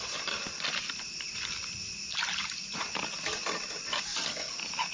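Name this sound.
water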